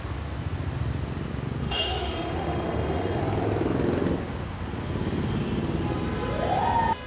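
Road traffic at night: a steady rumble of passing vehicles, with car horns honking from about one and a half seconds in. A vehicle's engine pitch rises near the end before the sound cuts off abruptly.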